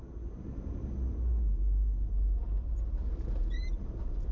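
A Toyota 4x4 motorhome driving along a dirt track, heard from inside the cab as a steady low rumble of engine and tyres. A brief high chirp rises once near the end.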